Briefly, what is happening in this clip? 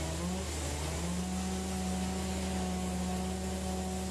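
Band sawmill running as its blade cuts through a large trembesi (rain tree) log.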